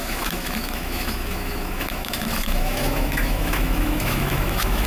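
The engine of an Irisbus Iveco Citelis 18 articulated city bus idling at a stop, a steady low hum that swells a little about halfway through. Scattered sharp clicks sound over it.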